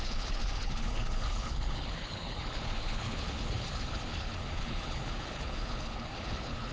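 Steady rumble and road noise of a moving vehicle, with no clear engine note or event standing out.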